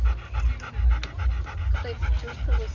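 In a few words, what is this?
dog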